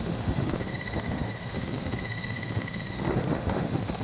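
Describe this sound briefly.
Mil Mi-8 helicopter running on the ground with its main rotor turning. Its twin turboshaft engines give a steady high whine over the low beat of the rotor.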